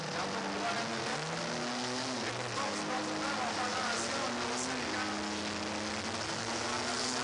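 Several demolition-derby cars' engines revving and running hard at once, their pitches rising and falling and overlapping.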